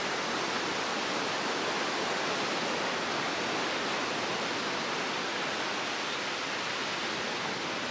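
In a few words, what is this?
surf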